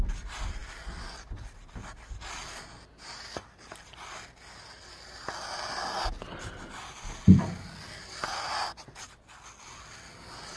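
Freshly sharpened Spyderco PM2 Wharncliffe blade slicing thin slivers off the edge of a sheet of paper in a sharpness test: soft hissing cuts and light paper rustling, with small clicks and a short breath-like sound about seven seconds in.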